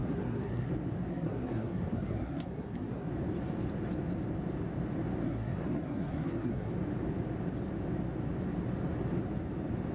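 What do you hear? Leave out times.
Steady cabin noise inside a Boeing 787-10 airliner in flight: an even, low rush of airflow and engine noise.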